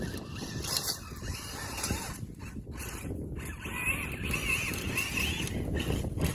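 Wind buffeting the microphone: an irregular low rumble that rises and falls, with no clear engine or motor note.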